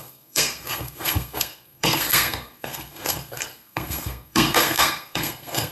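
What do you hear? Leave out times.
Fingers kneading cocoa powder into a soft dough in a glass bowl: a run of irregular scraping and rubbing strokes against the glass.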